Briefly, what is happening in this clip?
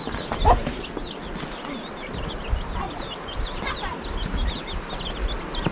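Chickens: chicks peeping over and over in short high chirps, and a hen clucking.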